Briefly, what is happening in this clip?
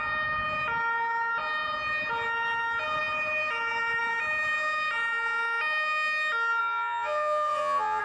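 German police two-tone siren (Martinshorn) on police vehicles making an emergency run.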